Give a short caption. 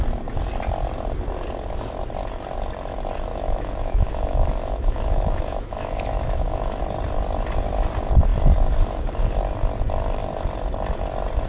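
Bicycle riding along a paved path: a steady whirring hum throughout, with wind buffeting the microphone in low gusts.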